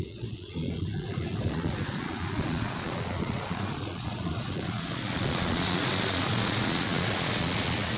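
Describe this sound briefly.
Wind rushing over the microphone of a camera riding along on a moving bicycle: a steady rumbling noise with a constant high hiss above it.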